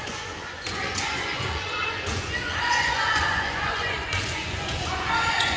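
Volleyballs being hit and bouncing on a hardwood gym floor, several sharp thuds at irregular intervals, over the background voices of players in a large gym.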